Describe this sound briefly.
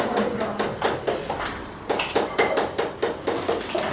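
Chalk tapping and scratching on a chalkboard while an equation is written and a line is drawn: a quick, irregular run of clicks and scrapes.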